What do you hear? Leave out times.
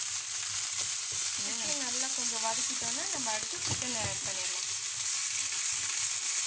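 Chopped onions, curry leaves and freshly added green ground paste sizzling steadily in hot oil in a non-stick frying pan, stirred with a wooden spatula.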